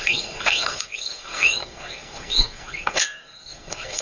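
A small animal squeaking: short, high, rising-and-falling squeaks about three a second, fading out about three seconds in. There are two sharp clicks, the louder one near the end.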